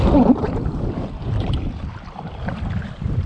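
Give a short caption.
Water splashing and lapping as an inflatable packraft is paddled, with wind rumbling on the microphone.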